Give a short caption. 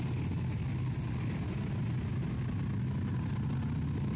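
Motorcycle engines, a mix of sport bikes and cruisers, running steadily as the bikes ride past one after another.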